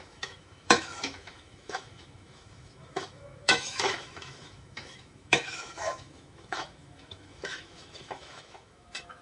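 A spoon scraping and clinking against a metal kadhai as a dry mix of roasted gram flour and powdered sugar is stirred. It makes a dozen or so irregular strokes that grow fainter toward the end.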